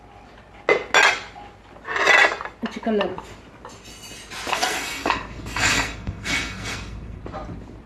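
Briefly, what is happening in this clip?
Tableware being handled: white serving dishes, plates and a glass bowl set down and shifted on a table, giving irregular clinks and knocks.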